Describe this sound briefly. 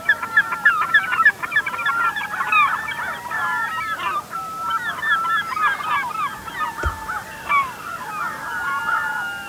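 A flock of birds calling all at once.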